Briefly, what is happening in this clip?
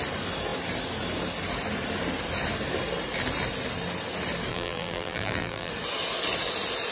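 Electric hand mixer running steadily, its beaters whisking egg whites and sugar into a foam in a stainless steel bowl, with occasional short clicks.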